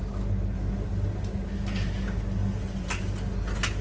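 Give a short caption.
Workroom of Juki industrial sewing machines: steady motor hum with scattered clicks and rattles from the machines at work.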